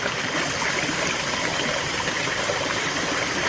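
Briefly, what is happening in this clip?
A small rocky stream running steadily, its water spilling over a low cascade between boulders into a shallow pool.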